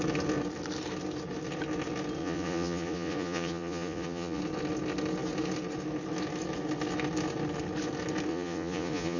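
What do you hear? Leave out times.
A machine running steadily with a constant, even hum, with light clicks over it.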